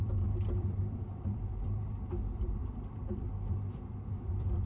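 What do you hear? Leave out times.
Hiroshima Skyrail suspended people-mover car in motion, heard from inside: a steady low rumble from the running gear with a faint hum and occasional light clicks.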